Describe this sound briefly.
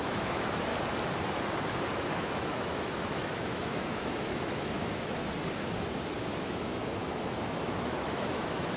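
Small surf breaking and washing up a sandy beach.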